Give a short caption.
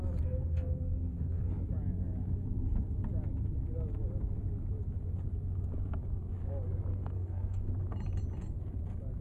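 A steady low engine hum from nearby farm machinery, with a few sharp metallic clinks from steel pins and transport-kit parts being handled.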